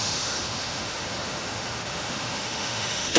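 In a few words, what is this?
baseball bat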